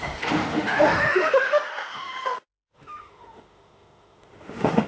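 A cat yowling with wavering cries for about two seconds, cut off abruptly. After a short gap comes a faint falling cry, then a single thump near the end.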